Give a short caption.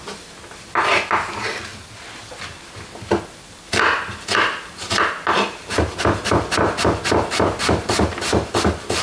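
Kitchen knife chopping on a cutting board: a few separate cuts.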